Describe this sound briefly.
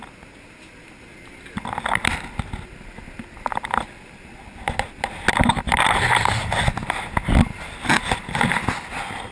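Irregular knocks and rattles from a Segway rolling over cobblestones, picked up by a camera mounted on its handlebar.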